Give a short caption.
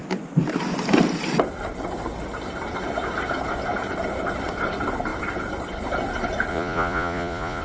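Petrol pouring steadily from an upturned plastic bottle into a motorcycle's fuel tank.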